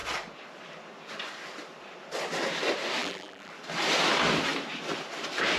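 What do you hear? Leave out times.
A clothes iron pressed and slid over the fabric of chainsaw protective trousers to iron on a repair patch: cloth rustling and rubbing in irregular bursts, with a few light knocks.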